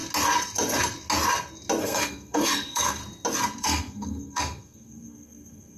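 A spatula scraping and knocking around a nonstick kadai, stirring whole cloves and black peppercorns as they dry-roast without oil, about two strokes a second. The stirring stops near the end.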